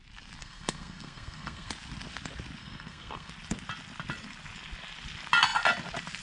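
Food frying in a pan over a wood campfire, a steady sizzle with scattered crackles from the burning wood. Near the end there is a short, louder metallic clatter as a steel pot lid is handled.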